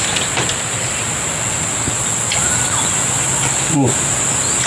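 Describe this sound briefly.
Steady high-pitched insect chorus buzzing throughout.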